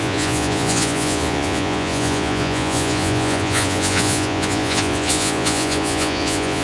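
Paper envelopes rustling and scraping as they are handled and squared up by hand, with scattered light ticks, over a steady low hum.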